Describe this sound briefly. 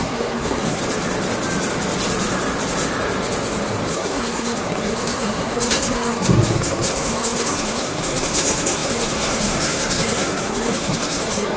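Bristle paintbrush scrubbing blue paint onto a white painting board: a dry, scratchy brushing in quick repeated strokes.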